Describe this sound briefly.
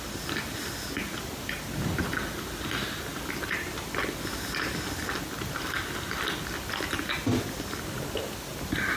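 A person biting and chewing a bread roll filled with red and green peppers, close to the microphone: a steady run of small, short mouth clicks and soft crunches.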